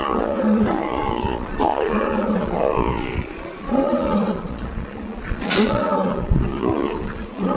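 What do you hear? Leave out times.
A lion's roars and growls, a run of drawn-out calls one after another, each falling in pitch.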